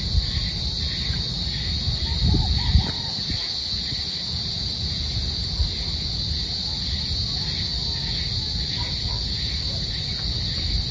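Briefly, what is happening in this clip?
Evening insect chorus.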